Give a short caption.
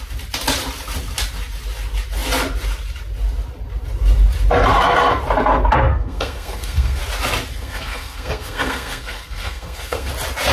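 Plastic packaging crinkling and rustling in irregular bursts as small parts are unwrapped by hand.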